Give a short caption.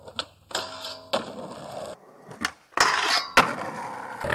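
Skateboard wheels rolling, with sharp clacks and knocks of the board popping and landing, changing abruptly several times between clips.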